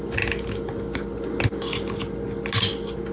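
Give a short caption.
Scattered small clicks and metallic taps from handling the small metal brush-holder parts of a disassembled power window motor.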